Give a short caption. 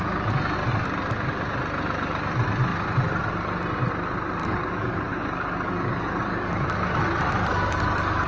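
Swaraj 855 tractor's three-cylinder diesel engine running steadily, heard close up from on the tractor as it works a ploughed field.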